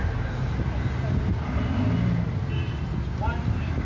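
Outdoor background noise: a steady low rumble with faint voices, and a few short high chirps in the second half.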